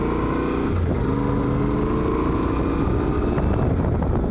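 Motorcycle engine accelerating away, its pitch climbing, dipping about a second in and climbing again, with wind rushing over the helmet camera.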